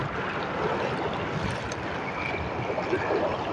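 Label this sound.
waves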